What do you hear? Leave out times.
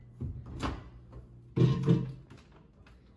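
Over-the-range microwave keypad beeping as buttons are pressed: a run of short high beeps.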